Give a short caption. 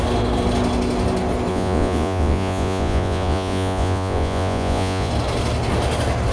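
Interior of a moving city transit bus: the engine and drivetrain running with a steady whine and rattling from the cabin fittings.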